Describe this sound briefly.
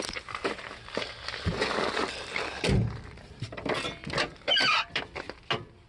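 Scattered knocks, clicks and rattles from handling things and moving about in and around a junked car.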